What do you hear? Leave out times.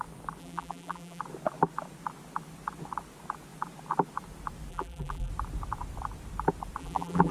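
Underwater pond sound heard through a GoPro Hero5's waterproof housing.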